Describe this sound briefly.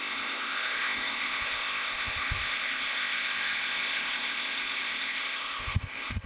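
Kid kart's small engine running at racing speed, heard from the onboard camera, its pitch dropping and climbing again several times over a steady rush of wind and tyre noise.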